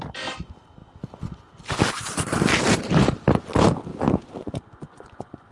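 Scattered clicks of computer keys being tapped as a command is typed. A louder stretch of rustling and scraping handling noise starts about one and a half seconds in and lasts about two and a half seconds.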